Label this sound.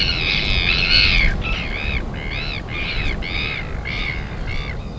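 bird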